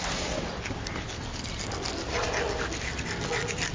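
Knife blade scraping and slicing along a fish's backbone and ribs as a fillet is cut away: a quick run of short scraping strokes.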